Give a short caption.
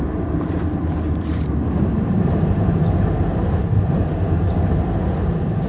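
A car driving on a wet road: steady engine and tyre noise.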